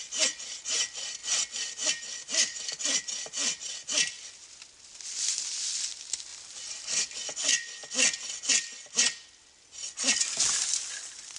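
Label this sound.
hand saw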